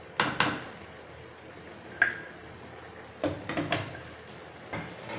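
Metal spoon clinking and scraping against a nonstick frying pan while stirring chicken adobo, a handful of sharp clicks spread over a few seconds, then the spoon laid down on a plate near the end.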